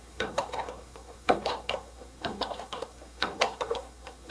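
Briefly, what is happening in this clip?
Threaded steel pushrod being twisted by hand into plastic ProLink-style ball links.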